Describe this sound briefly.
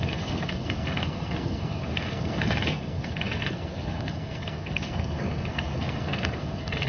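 Cabin noise inside a moving bus.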